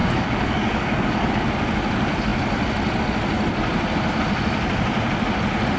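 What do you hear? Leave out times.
A train rolling past on the rails.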